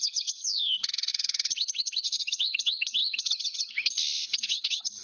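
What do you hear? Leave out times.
European goldfinch singing.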